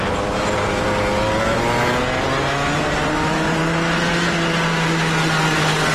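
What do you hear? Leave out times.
Pro Kart 125cc racing kart engine heard from the driver's seat, running under load.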